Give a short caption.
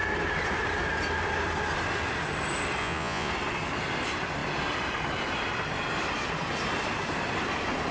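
A diesel grain train's horn gives two short blasts.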